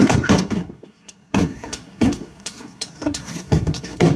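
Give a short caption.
A dog's claws scratching and tapping at a laptop screen and desk in rapid clusters, with high-pitched puppy cries playing through the laptop's speakers and a steady low hum underneath.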